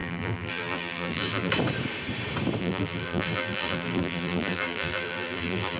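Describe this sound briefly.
Express train of LHB passenger coaches passing close by, its wheels clattering over the rail joints in a steady run of clicks over a continuous rolling rumble.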